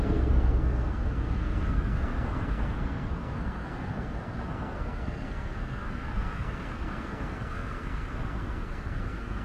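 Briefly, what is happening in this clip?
Road traffic passing alongside and surf breaking on the shore, over a steady low rumble of wind on the microphone of a moving bicycle.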